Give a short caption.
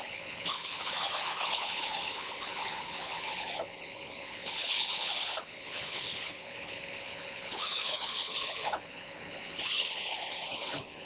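Expanding spray foam squirted from a can into hollowed-out gaps in a vinyl glove box.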